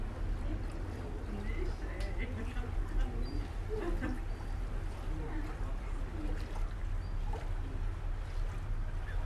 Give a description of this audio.
Berlin, Plänterwald, river Spree, crossing the river on a public transport ferry boat. (Sony PCM D50, DPA4060)